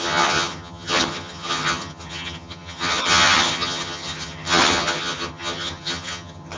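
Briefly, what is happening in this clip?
Ice cubes clattering and crunching in a plastic tub as a husky rolls and wriggles on them.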